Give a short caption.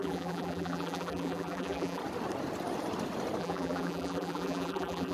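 Busy city street ambience: the indistinct chatter of many pedestrians talking, over the steady sound of traffic passing through a crossing.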